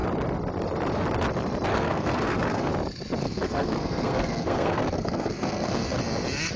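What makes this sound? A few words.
dirt bike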